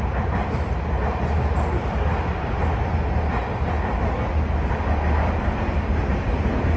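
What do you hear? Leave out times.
MARTA heavy-rail subway train running at speed, heard from inside the car: a steady, loud rumble of wheels on rail.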